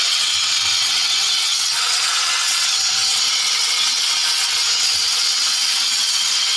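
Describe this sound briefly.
A power tool running continuously with a steady, high whirring noise.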